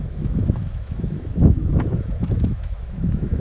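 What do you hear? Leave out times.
Wind buffeting the camera's microphone: a gusty low rumble that swells and drops throughout.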